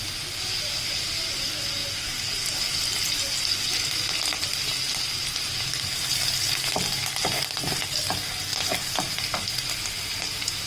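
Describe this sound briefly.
Slivered garlic sizzling in hot oil in a non-stick wok, stirred with a wooden spatula.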